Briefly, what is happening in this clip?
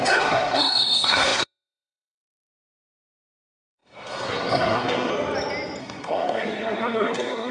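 Live basketball game sounds in a large gym: indistinct voices of players, coaches and spectators echoing, with a ball bouncing on the hardwood.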